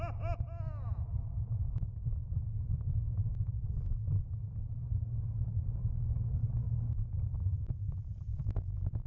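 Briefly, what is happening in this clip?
Bicycle ridden along a rough tunnel towpath: a steady low rumble of tyres and wind on the camera microphone, with scattered clicks and rattles from bumps.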